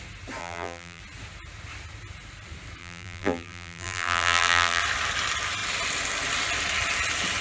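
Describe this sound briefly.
Wooden spatula stirring and scraping roasted moong dal in a non-stick kadhai, with a few light knocks against the pan.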